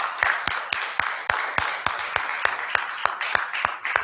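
One person clapping his hands at an even pace, about three to four sharp claps a second, over softer applause from a roomful of people.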